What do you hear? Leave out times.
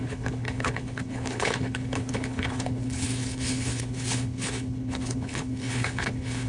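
Shredded crinkle-paper filler rustling and plastic toiletry bottles and packages clicking and tapping as they are lifted and set back in a plastic basket: a scatter of light crackles and taps.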